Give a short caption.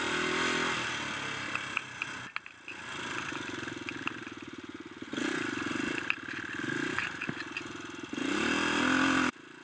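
Dirt bike engine running under throttle while riding a dirt trail.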